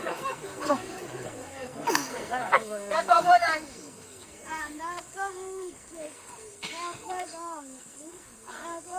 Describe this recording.
…little drama plays and more singing and dancing…